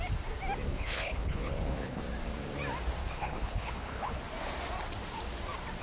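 Young French bulldog puppies giving short, faint whimpering squeaks now and then, with light rustling in between.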